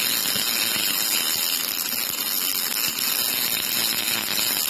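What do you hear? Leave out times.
Cobot-held MIG welding arc burning continuously along a seam in steel tube, a steady crackling hiss with spatter.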